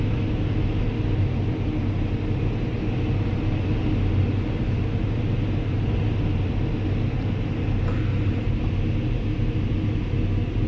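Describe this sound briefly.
Steady rush of airflow around a sailplane's cockpit canopy in gliding flight, with a low rumble underneath.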